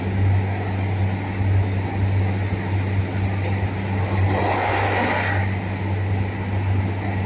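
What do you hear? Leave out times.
Passenger train running, heard from inside the carriage: a steady low drone with rumble.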